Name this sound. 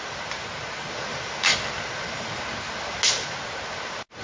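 impacts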